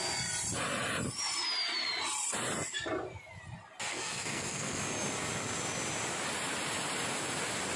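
Bosch abrasive cut-off saw cutting through steel tubing: a steady grinding hiss with a high motor whine that falls in pitch as the wheel bites. It drops out for about a second around three seconds in, then comes back abruptly and runs steadily.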